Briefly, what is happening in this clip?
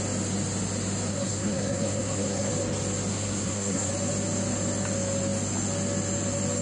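Homemade CO2 laser cutter running while cutting 4 mm plywood: a steady electrical hum, with the head's stepper motors whining at a pitch that shifts and breaks off briefly a few times as the head traces curves.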